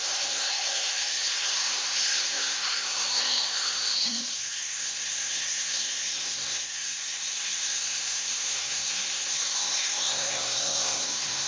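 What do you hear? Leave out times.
Angle grinder with a 1 mm cutting disc cutting through rusted sheet steel: a steady grinding hiss, the motor's whine dropping in pitch a few times as the disc bites into the metal.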